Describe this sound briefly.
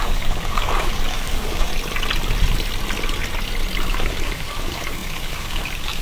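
Water trickling and splashing from the spouts of a shrine's stone temizuya purification basin, a steady splashing with a few dull low thumps.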